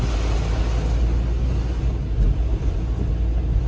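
Storm heard from inside a moving van's cabin: a steady, loud, deep rumble of wind buffeting the van and road noise, under the hiss of heavy rain on the windscreen.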